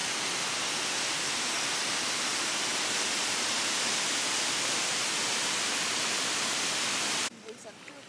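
Waterfall pouring into its plunge pool: a loud, steady rush of falling water that cuts off suddenly near the end.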